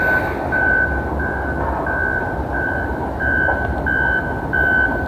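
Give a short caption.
Distant low rumble of a diesel locomotive working in a rail yard.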